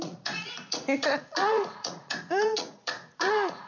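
Short sampled vocal cries of "hey", each rising and then falling in pitch, come back several times over sharp percussion hits. They are yelling effects laid over an Afro percussion sample in a track.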